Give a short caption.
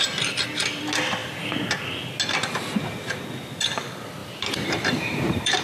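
Ratchet wrench clicking in about seven short runs, tightening the bolts that hold a steel angle-iron back rail fence onto a surface grinder's magnetic chuck.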